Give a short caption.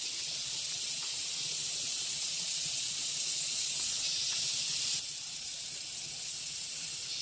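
Steady high-pitched chorus of insects, with cicadas the likely callers, whose level steps up and down abruptly several times.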